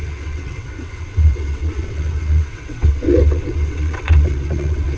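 Low, uneven rumble in surges aboard a fishing boat at sea, with two sharp knocks about three and four seconds in.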